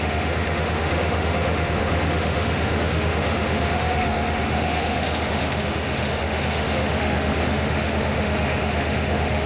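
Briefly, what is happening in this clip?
Engine of a Sri Lanka Railways Class M2 (EMD G12) diesel-electric locomotive, a two-stroke EMD diesel, running steadily under power as the train moves out of a station and gathers speed.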